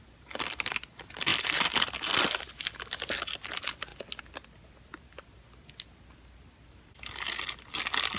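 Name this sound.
plastic bag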